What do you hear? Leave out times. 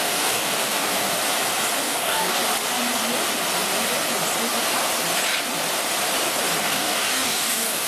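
Dolphin DCS rack-conveyor commercial dishwasher running: a steady, loud hiss of water spraying inside the wash tunnel.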